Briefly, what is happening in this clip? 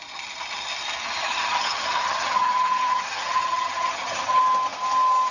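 Marx clockwork (wind-up) train released by hand, its spring motor whirring and tin wheels rattling on the track, getting louder as it runs.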